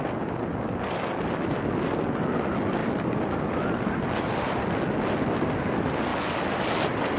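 Wind rushing over a microphone moving at speed down a road, a steady dense roar with slight rises and falls in loudness.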